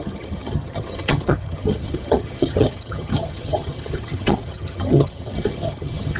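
Small waves slapping against the hull of an inflatable boat, with irregular knocks and low thumps every second or so.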